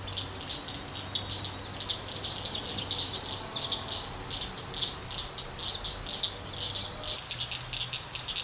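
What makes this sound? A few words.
insect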